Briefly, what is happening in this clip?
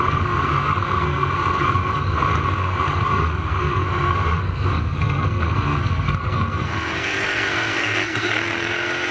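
Desert-racing trophy truck driven hard at speed, heard through its onboard camera.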